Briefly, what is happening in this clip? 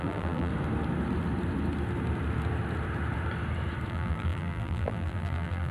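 Steady low rumble of toll-road traffic with light drizzle pattering on the water and grass.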